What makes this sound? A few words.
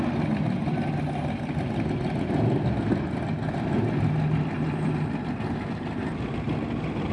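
car engine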